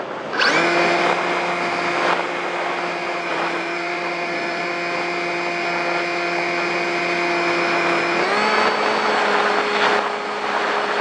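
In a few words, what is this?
RC plane motor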